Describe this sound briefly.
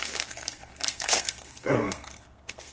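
Clear plastic cookie wrapper crinkling as a cookie is unwrapped by hand.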